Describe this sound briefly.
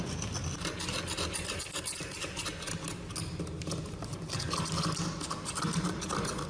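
Metal pick and spatula scraping and prying hardened dried mud off a rusty antique meat grinder, an irregular run of scratching with small knocks as clods of dirt break away and fall.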